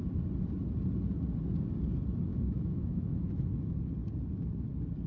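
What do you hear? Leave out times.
Steady low rumble of an Airbus airliner's engines and rushing air heard inside the passenger cabin, at take-off power through lift-off and the initial climb.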